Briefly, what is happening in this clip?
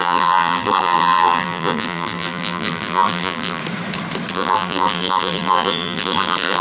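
Dog whimpering in short repeated whines, with sharp taps of its claws on a tablet's glass screen as it paws at the game.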